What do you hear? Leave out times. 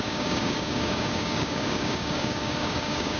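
Skywalker RC plane's motor and propeller running at a steady pitch, heard from the onboard camera with heavy wind rush from the airflow.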